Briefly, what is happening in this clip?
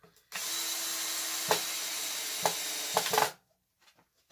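Cordless drill driving deck screws through a 2x4 leg into the 2x6 frame of a wooden stand.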